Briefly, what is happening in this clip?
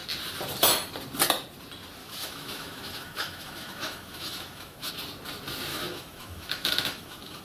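Styrofoam sheets being handled, pressed and scraped by hand: irregular scratching, rubbing and small clicks.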